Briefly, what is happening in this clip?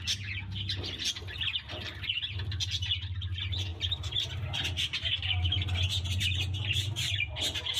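A flock of budgerigars chattering continuously, a dense mix of many short, sharp calls and clicks, over a steady low hum.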